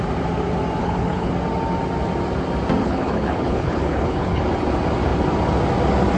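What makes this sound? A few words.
train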